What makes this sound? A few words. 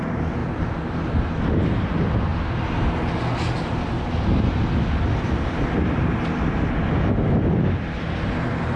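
engine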